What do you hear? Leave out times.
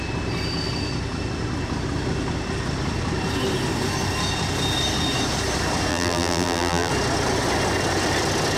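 English Electric Di-class diesel-electric locomotive running slowly past under its own power, its engine running steadily.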